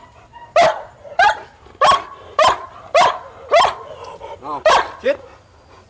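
Large male German Shepherd barking hard on the leash, about eight loud, sharp barks at a fairly even pace of under a second apart, with a short gap before the last one or two. These are defensive barks at a helper agitating the dog in protection training.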